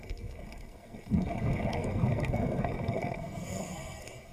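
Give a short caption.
Scuba diver breathing through a regulator underwater.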